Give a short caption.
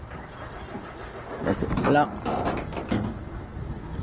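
Car bonnet being released at its safety catch and lifted open.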